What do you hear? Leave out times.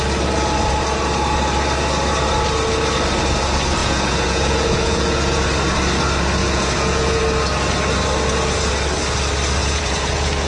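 Caterpillar 289D compact track loader's diesel engine running steadily under load while its auxiliary hydraulics spin a power box rake's rotor through the soil. A steady low drone, with faint higher whining tones that come and go.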